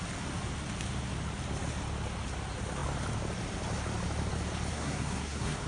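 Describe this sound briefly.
Khlong Saen Saep canal passenger boat's engine running with a steady low rumble as the boat pulls away, with water churning in its wake.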